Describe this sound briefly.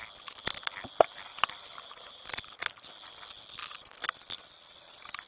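Scattered high, thin clicks, clinks and rattles of tools and small metal and plastic parts being handled and fitted while a Toyota Camry hybrid battery pack is reassembled.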